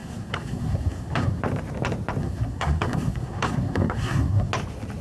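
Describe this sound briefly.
Chalk writing on a blackboard: a rapid, irregular run of sharp taps and short scrapes as a formula is written, with dull low knocks under them.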